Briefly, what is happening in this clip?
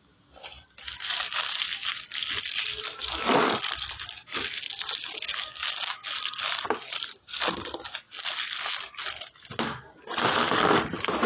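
Clear plastic lollipop wrappers crinkling and tearing as they are pulled open by hand.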